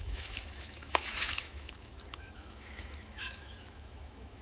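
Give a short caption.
Dry leaf litter and twigs crunching and crackling underfoot in bushland, in three short spells of footsteps, over a low steady rumble of wind on the microphone.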